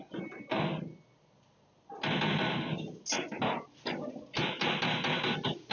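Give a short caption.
Galvanized sheet-metal exhaust flue pipe being handled and fitted to the ceiling outlet: metal scraping.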